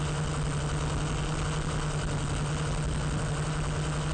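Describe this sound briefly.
Quadcopter drone's electric motors and propellers heard through its own onboard microphone: a loud, steady hum with one strong low tone over a hiss of propeller wash, unchanging while the drone flies.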